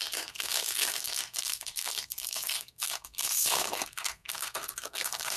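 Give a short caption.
Yu-Gi-Oh! Speed Duel booster pack's foil wrapper being torn open and crinkled by hand.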